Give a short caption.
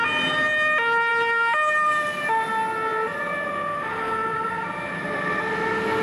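Several German two-tone fire engine sirens (Martinshorn) sounding at once at different pitches, each switching back and forth between two notes.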